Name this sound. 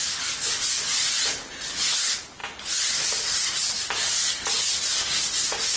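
scrubbing brush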